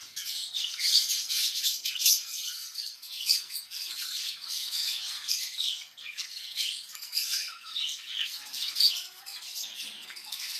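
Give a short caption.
Many small parrots in a breeding aviary chattering and squawking together: a dense, continuous stream of overlapping high-pitched calls with no pause.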